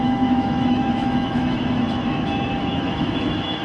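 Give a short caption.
TGV Duplex double-deck high-speed train rolling past the platform.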